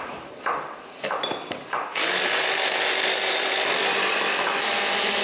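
A few light knocks, then about two seconds in a small electric kitchen appliance motor starts suddenly and runs steadily with a constant hum.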